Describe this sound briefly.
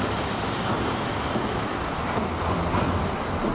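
City tram running at a tram stop: steady rolling and running noise on street track.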